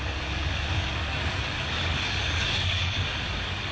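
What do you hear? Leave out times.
Wind buffeting the microphone of a moving motorbike.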